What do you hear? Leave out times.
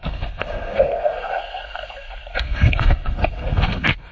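Water moving around an underwater camera.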